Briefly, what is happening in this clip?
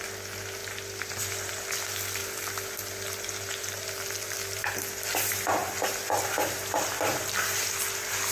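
Chopped onions sizzling in hot oil in a metal kadhai while being stirred with a metal spoon: a steady sizzle.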